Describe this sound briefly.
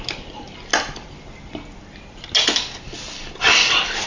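Close-up mouth sounds of a child eating a gummy candy: wet smacks and sucking clicks.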